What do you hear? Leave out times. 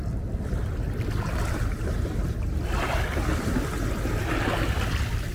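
Wind rumbling on the microphone over small waves washing on a pebble shore.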